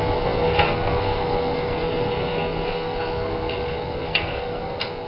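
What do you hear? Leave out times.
Steady machine hum with a regular ticking, slowly fading away.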